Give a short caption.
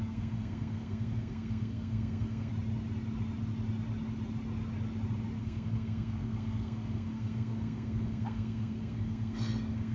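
A steady low mechanical hum, unchanging throughout.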